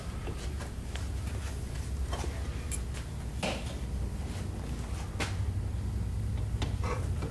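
Light clicks and knocks of aluminium Yamaha Blaster crankcase halves being handled and pushed together by hand over the crankshaft, with the sharpest knock a little past the middle. A low steady hum runs underneath.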